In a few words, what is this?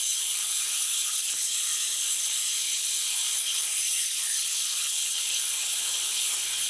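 angle grinder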